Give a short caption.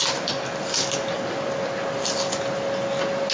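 Wet mouth smacks and squishes from eating soft, ripe durian flesh: about ten short, scattered clicks over a faint steady hum.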